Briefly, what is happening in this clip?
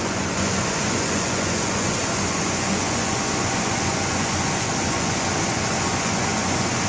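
Rice milling unit machinery running steadily, with milled rice streaming down a steel discharge chute: a loud, even hiss over a low hum.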